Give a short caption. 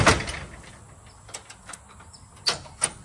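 Metal clanks and clicks of a utility trailer's coupler being worked onto a pickup truck's hitch ball and latched.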